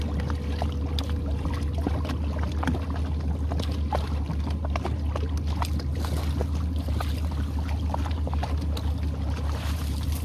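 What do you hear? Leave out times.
Boat motor running steadily at low speed, a constant low hum, while the trotline runs over the side roller with scattered light clicks and drips.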